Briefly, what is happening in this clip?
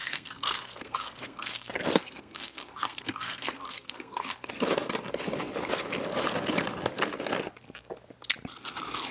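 Close-miked eating sounds of fast food: crunchy bites and chewing, one after another without pause.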